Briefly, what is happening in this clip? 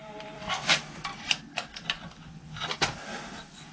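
Ratchet wrench clicking, with tool knocks, as the cylinder head bolts of a THP/N14 engine are turned through the final angle-tightening stage.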